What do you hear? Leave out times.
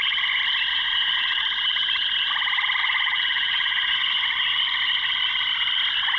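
A chorus of frogs calling.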